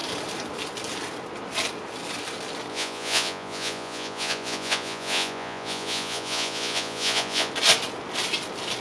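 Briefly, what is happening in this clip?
Saran plastic wrap crinkling and rustling faintly, with scattered small crackles, as hands roll soft cheese cracker dough into a log inside it.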